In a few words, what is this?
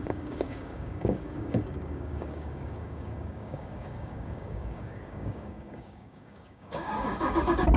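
car engine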